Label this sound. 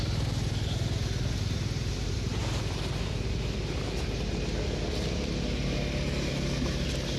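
vehicle engine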